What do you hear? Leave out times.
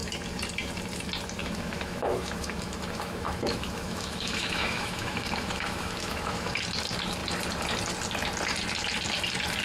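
Breaded shrimp deep-frying in hot oil at about 180 °C.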